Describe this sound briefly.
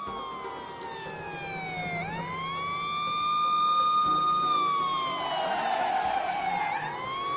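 Siren wailing. Its pitch climbs quickly, holds high.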